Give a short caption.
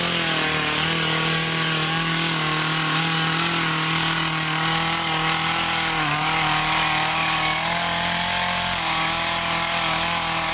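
Small gas-powered mini tiller (garden cultivator) engine running steadily at high speed as its tines dig into garden soil, the pitch dipping and rising slightly as it works.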